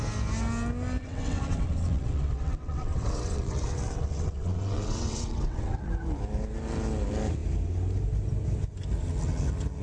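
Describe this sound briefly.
Car engine heard from inside the cabin, revving up and down hard as the car is driven through an autocross course. The engine note rises and falls repeatedly.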